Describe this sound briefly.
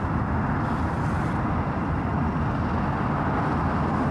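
Steady highway traffic: a continuous rush of tyres and engines that swells and eases as vehicles pass.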